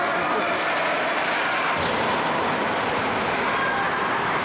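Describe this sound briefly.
Rinkside sound of an ice hockey game: untranscribed voices of spectators and players chattering and calling over a steady background, with scattered knocks from sticks, puck and boards.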